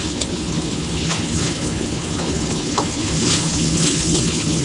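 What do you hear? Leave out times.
Stir-frying in a carbon-steel wok: food sizzling steadily while a metal spatula scrapes and clinks against the pan at irregular moments, over a steady low hum.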